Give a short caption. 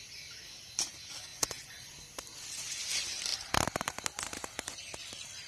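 A hand hoe chopping into hard, stony soil: scattered sharp strikes and scrapes at an uneven pace.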